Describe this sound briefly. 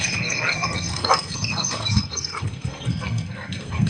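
Labrador retrievers panting and scuffling about.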